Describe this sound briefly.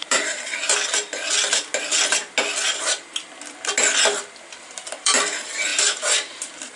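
Steel ladle stirring thick urad dal and palm-jaggery porridge in a stainless steel pressure cooker pot, clinking and scraping against the metal.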